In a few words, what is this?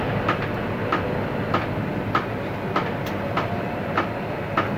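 rain leak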